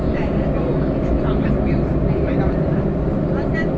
鎮安村, Linbian Township - Chu-Kuang Express
Chu-Kuang Express, fromZhen'an Station to Linbian Station